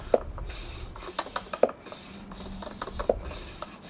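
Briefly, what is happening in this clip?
Hand air pump inflating the small pneumatic inner tube of a mobility-scooter rear tyre through a hose on the valve.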